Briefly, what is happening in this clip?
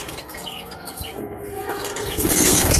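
Budgerigars flapping and fluttering their wings in a cage, with chirps, in several short bouts.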